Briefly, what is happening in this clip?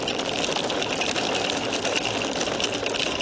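Mountain bike rattling steadily over a rough dirt trail, with tyre and wind noise, heard through a camera mounted on the bike.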